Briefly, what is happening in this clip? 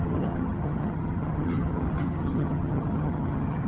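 Steady low rumble and hum inside a moving cable-car gondola as the cabin runs along its haul rope, with a few faint knocks.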